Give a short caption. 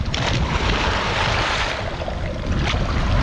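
Wind buffeting the microphone over the wash of the sea, with a few short knocks.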